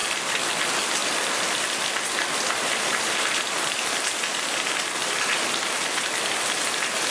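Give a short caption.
Steady downpour of rain, an even hiss of water falling.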